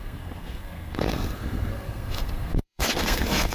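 Rustling, crackling handling noise, like packaging being handled, starting suddenly about a second in. It breaks off in a moment of dead silence near the three-second mark, then the rustling resumes.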